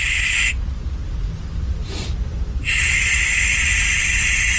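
Nitrogen hissing out of a Trane heat pump's refrigerant service valve as the pressure-test charge is bled down little by little, to just above zero. It is a steady, slightly whistling hiss that cuts off about half a second in, gives one faint short puff near the middle, and starts again about two and a half seconds in.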